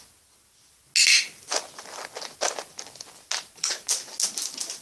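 A small dog's claws clicking and tapping on a parquet floor as it moves and turns: an irregular run of short taps, with one sharper, louder click about a second in.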